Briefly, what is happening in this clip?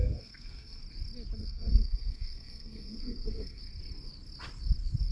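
Insects trilling steadily at a high pitch.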